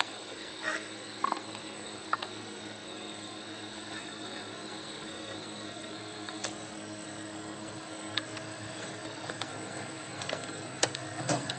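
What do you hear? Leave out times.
Automatic bottle filling and capping line running.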